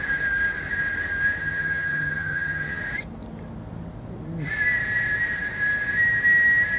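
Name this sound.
whistle tone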